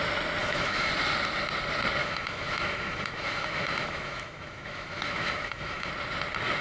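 Motorcycle riding along with steady engine and wind noise, and many sharp clicks and rattles scattered through it, the loudest about three seconds in.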